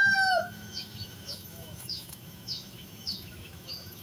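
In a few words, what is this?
rooster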